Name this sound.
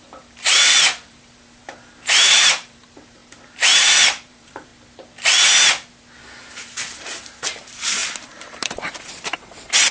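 cordless drill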